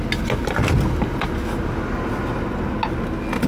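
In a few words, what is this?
car door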